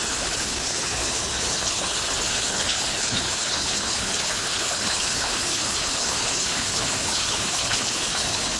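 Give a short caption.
Garden fountain water splashing steadily into a pool, an even hiss with no break.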